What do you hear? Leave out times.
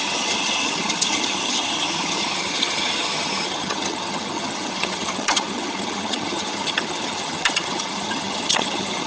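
Pliers twisting and snipping tie wire on a green-bamboo fence.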